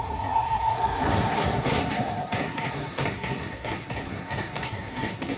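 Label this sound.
passenger train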